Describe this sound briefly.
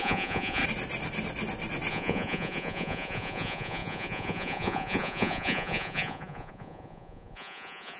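Hand tool scraping over a metal knife part in rapid back-and-forth strokes, as in filing or hand sawing.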